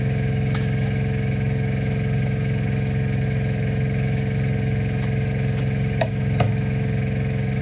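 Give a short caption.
An engine running steadily at an even pitch.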